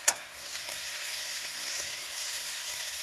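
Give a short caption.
Bacon, potato cakes, mushrooms and an egg sizzling steadily in hot fat in a Petromax SP32 wrought iron skillet over a small wood stove.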